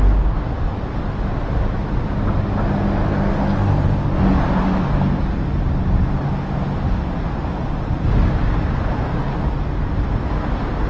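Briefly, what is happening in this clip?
Car traffic heard from a camera mounted on the outside of a car.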